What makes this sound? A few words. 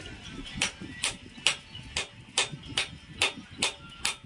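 ticking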